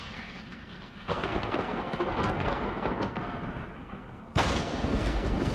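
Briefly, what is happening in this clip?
Thunder over a low steady rumble.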